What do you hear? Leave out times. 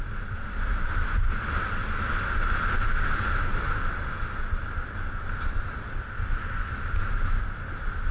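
Wind buffeting the microphone of a helmet camera on a downhill ski run, with the skis hissing and scraping over packed snow. The hiss grows and fades with the skier's turns.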